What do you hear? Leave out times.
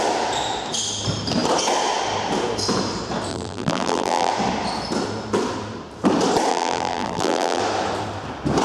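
Squash rally.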